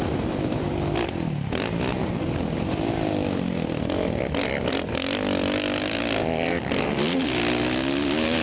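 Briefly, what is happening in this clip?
Sport ATV's engine revving up and down over and over as the rider throttles through the turns and straights of a dirt motocross track, heard from a helmet-mounted camera, with a few sharp knocks over bumps.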